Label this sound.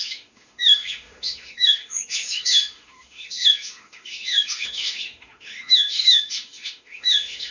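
budgie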